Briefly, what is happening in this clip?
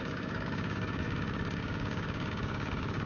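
Single-cylinder diesel engine of a two-wheel walking tractor chugging steadily as it hauls a loaded rice trailer, its wheels clogged with sticky mud.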